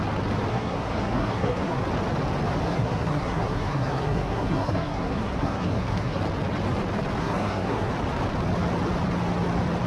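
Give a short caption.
Motorcycle cruising on a country road: a steady engine hum under a heavy rush of wind noise on the mounted camera.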